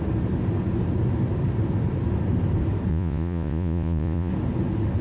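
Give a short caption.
Steady low rumble of engine and road noise heard from inside the cabin of a moving car.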